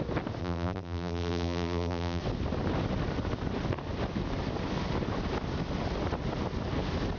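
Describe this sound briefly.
Motorboat running steadily at speed while towing a tube, its engine a steady low hum under the rush of the churning wake, with wind buffeting the microphone.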